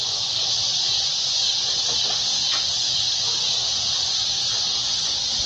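A steady, high-pitched chorus of insects, a continuous shrill hiss with no breaks, over a faint low rumble and a few soft clicks.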